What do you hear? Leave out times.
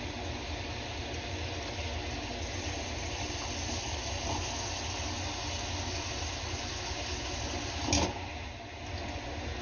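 A steady motor-like hum.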